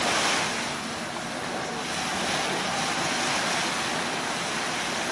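Small waves of the Andaman Sea washing onto a white-sand beach: a steady rush of surf that eases a little about a second in, then builds again.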